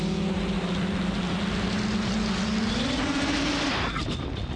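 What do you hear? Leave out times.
X-class FPV quadcopter's F1000 545kv brushless motors and propellers droning under throttle.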